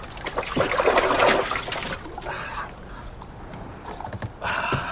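Water splashing and sloshing in a plastic bucket, loudest and busiest in the first two seconds, with a second, shorter splash near the end.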